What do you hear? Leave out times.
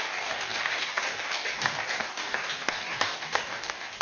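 Audience applauding.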